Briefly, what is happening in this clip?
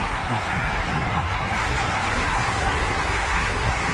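Steady wind noise buffeting a bike-mounted camera's microphone while riding at race speed, a constant low rumble with hiss.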